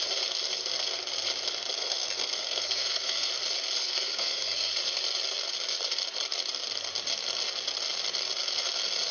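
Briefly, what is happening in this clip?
Fireworks display heard as a loud, continuous rushing noise with no separate bangs, as from a dense barrage overloading the microphone.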